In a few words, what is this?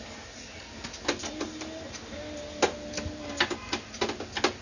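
printer casing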